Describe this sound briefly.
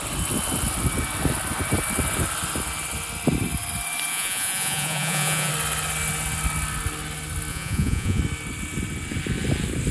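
Radio-controlled Roban Super Scale Bell 412 model helicopter flying low: the four-blade main rotor chopping with a steady whine from the drive and tail rotor, the sound swelling and fading as it moves about.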